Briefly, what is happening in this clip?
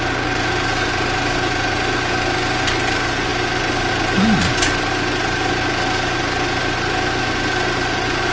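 A small motor running steadily: an unbroken mechanical hum with several constant tones.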